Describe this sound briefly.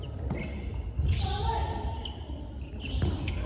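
Dodgeball practice in a gymnasium: a ball thudding on the hardwood floor again and again amid players' voices calling out, echoing in the large hall.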